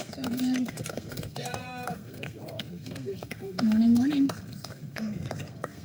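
Running footsteps crunching on a gravel path, with a series of short clicks, mixed with people's voices talking nearby, loudest about three and a half seconds in.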